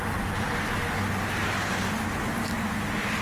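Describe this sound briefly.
Motor vehicle passing nearby.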